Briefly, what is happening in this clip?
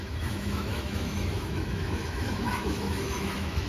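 Norfolk Southern coal hopper cars rolling past close by: a steady rumble of steel wheels on the rails.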